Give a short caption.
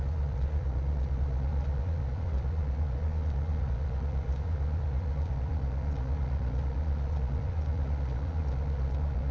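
A vehicle engine running steadily, a deep, even drone that holds unchanged throughout.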